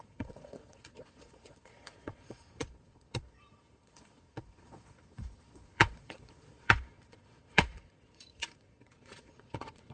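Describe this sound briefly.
Hatchet chopping and splitting wood: sharp, irregular knocks of the blade into the wood.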